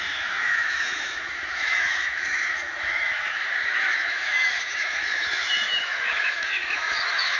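A crow colony with many crows cawing at once, overlapping into a dense, continuous chorus.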